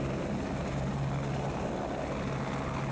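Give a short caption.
Cessna 172's piston engine and propeller heard from inside the cockpit, a steady drone with a hum.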